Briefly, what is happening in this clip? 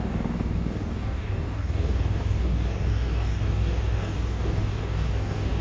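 Helicopter cabin noise in flight: the turbine engine and rotor running steadily, a deep rumble under an even hiss.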